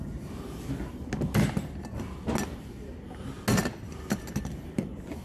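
A handful of sharp plastic-and-metal clicks and knocks from a Hart 26-inch plastic toolbox being handled, its metal latches flipped open, the loudest click about three and a half seconds in.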